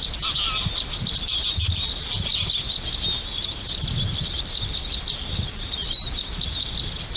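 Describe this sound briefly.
A flock of small songbirds chirps and twitters continuously in a dense, overlapping chorus. A few low thumps and one sharp click come through underneath.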